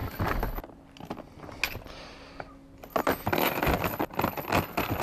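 Metal chain rattling and clinking as it is pulled off a plastic storage tote. A scattering of clinks, then a quieter lull with a single sharp click, then a dense run of rattling in the last couple of seconds.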